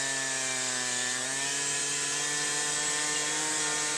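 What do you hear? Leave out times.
Two-stroke engine of a gas rotary rescue saw fitted with a Cutters Edge Bullet Blade, running at high revs with a steady whine while it cuts through a metal roof deck.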